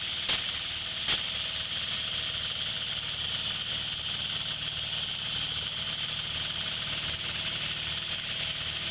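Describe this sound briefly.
Hammer mill driven by a small petrol engine, running steadily while grain is fed in: a steady high hiss from the grinding chamber over the engine's low drone.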